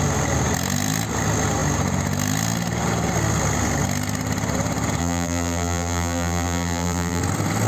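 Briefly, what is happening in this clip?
Two three-cylinder diesel tractor engines, a Swaraj 855 and a New Holland 3630, running hard under full load as they pull against each other in a tug-of-war.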